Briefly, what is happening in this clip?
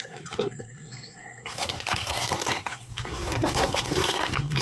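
Hands handling philodendron plants: a sharp knock or two.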